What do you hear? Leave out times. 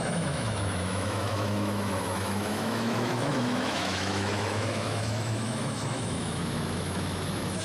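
Two diesel semi trucks drag racing at full throttle. A high turbo whistle climbs at the launch and holds.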